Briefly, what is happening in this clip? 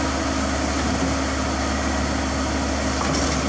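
Caterpillar 305.5E2 mini excavator working: its diesel engine runs with a steady low hum under digging load while the bucket cuts into a dirt bank, with occasional sharp knocks and clanks from the bucket and arm.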